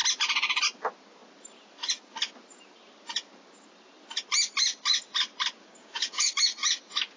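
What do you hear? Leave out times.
Hairy woodpeckers calling: a juvenile's chattering begging calls, fed by the adult, come in three bursts of rapid short high notes, with single sharp notes in between.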